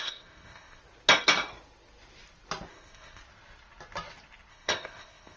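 Metal slotted spoon stirring basmati rice in a stainless steel pot, with sharp scrapes and clinks of the spoon against the pot every second or so. A low sizzle of the rice frying runs underneath.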